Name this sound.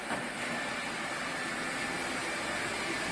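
spinning machine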